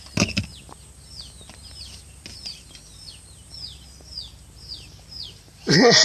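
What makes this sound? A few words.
bird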